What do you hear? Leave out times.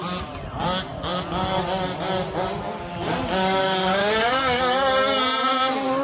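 Several remote-control 4WD off-road racing buggies running around a dirt track.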